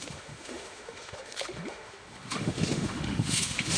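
Shallow water sloshing with wind noise on the microphone, getting louder about two and a half seconds in.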